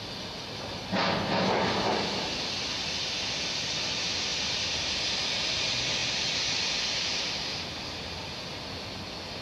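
A steam locomotive, out of sight, releases steam: one sharp burst about a second in, three smaller ones close behind it, then a steady hiss of escaping steam for about six seconds that dies away near the end.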